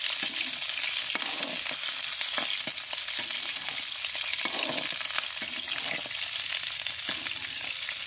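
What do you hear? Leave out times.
Cauliflower florets sizzling loudly in hot oil in a metal wok as they are browned.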